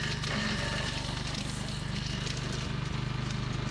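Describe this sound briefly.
Billy Goat Outback walk-behind brush cutter's gasoline engine running steadily under load as it mows through brush and leaf litter.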